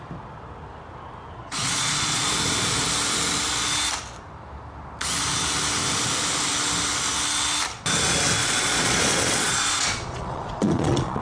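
Cordless drill boring 2.5 mm pilot holes into small wooden pieces: three runs of a few seconds each with a steady motor whine. A few sharp knocks follow near the end.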